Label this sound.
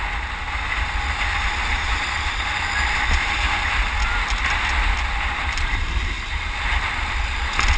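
wind noise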